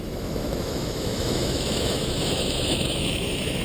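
Wind blowing across the microphone of an action camera lying in the grass: a steady low rumble, with a hiss that sinks in pitch in the second half.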